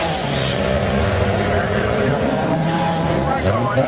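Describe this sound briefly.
Big-block 496 V8 in a 1970 Chevelle drag car accelerating hard down the strip, its pitch climbing in long sweeps broken by drops at the gear changes, with other race-car engines and voices mixed in.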